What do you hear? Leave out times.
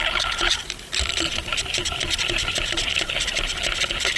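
Water gurgling and crackling around a camera as it goes under the lake surface, with bubbles rushing past the housing.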